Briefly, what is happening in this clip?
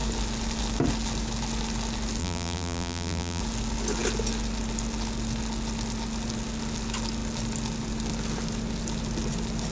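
Freshly poured cola fizzing in two glasses as the foam heads settle: a faint, steady crackling hiss over a low hum.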